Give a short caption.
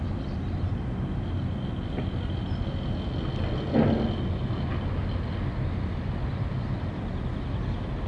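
Steady low rumble of outdoor ambience.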